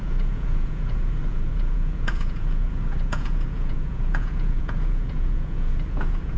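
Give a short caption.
Heavy goods vehicle's diesel engine running steadily at low revs, heard from inside the cab, with a deep, evenly pulsing drone.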